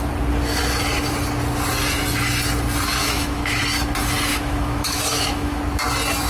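A metal spatula scrapes across a steel wok in a series of strokes while stirring a simmering sauce, with a steady low hum underneath.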